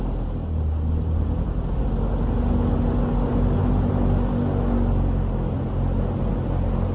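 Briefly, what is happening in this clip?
Tour boat's engine running steadily under way, with a low hum and rushing noise.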